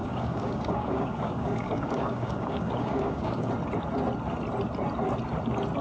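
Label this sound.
dishwasher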